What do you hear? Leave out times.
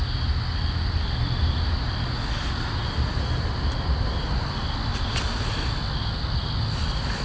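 Crickets chirping steadily in a high, even pulsing trill, over a constant low rumble.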